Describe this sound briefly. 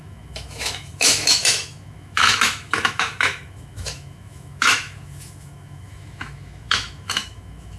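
Plastic LEGO Duplo bricks being handled and snapped together.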